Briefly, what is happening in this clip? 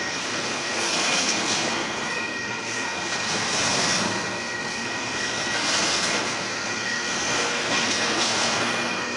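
Union Pacific double-stack container train rolling past a grade crossing.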